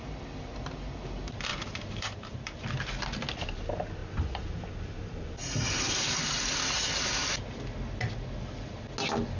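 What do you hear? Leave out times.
Plastic clamshell berry containers and kitchen items handled on a countertop: scattered clicks, taps and crackles of thin plastic.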